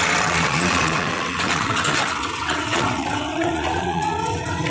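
Moving electric rickshaw (toto): road noise and rattling at first. From about halfway, a whine rises steadily in pitch as it picks up speed.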